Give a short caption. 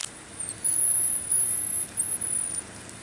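Marmosets calling.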